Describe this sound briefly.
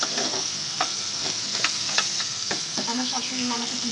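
Food sizzling steadily in hot oil in a pan, with scattered clicks and scrapes of a utensil against the pan as it is stirred.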